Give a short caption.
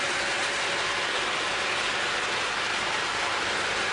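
Palm nut cracking machine running.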